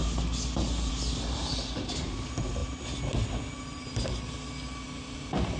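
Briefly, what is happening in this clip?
Rear-loading garbage truck at work with its diesel engine running, sharp bangs as wheeled carts are tipped against the rear hopper, and a few brief squeals.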